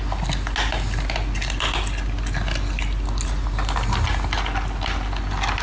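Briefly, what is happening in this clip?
A shih tzu eating hard dry kibble from a plastic bowl: a long run of crisp, irregular crunches and clicks.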